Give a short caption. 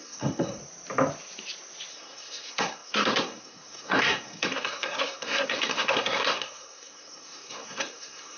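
Irregular metal clicks, taps and knocks of a hand tool and cable lugs at lithium battery terminals, with rustling of the thick battery cables.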